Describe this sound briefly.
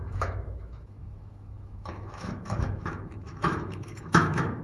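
Clattering knocks and scrapes in two bursts.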